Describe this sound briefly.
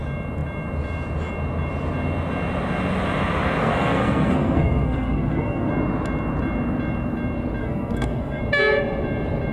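Level crossing bells ringing steadily as a diesel locomotive approaches.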